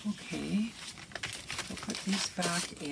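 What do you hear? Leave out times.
Paper rustling with light taps and clicks as journal pages and papers are handled and set down on a table, with a few murmured words.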